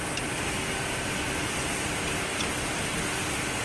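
Steady hum and hiss of factory-hall machinery and ventilation, with two short clicks, about one second and two seconds in.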